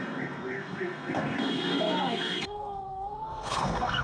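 Car alarm warbling in a fast repeating rising chirp, about four a second, joined about one and a half seconds in by a steady high alarm tone. It cuts off abruptly near the middle, and a quieter stretch with a faint voice follows.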